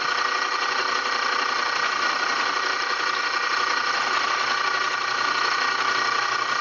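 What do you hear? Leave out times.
Old drill press running and drilling a 21/64-inch hole through a soft steel pipe fitting. Its motor gives a steady, loud whine that starts abruptly.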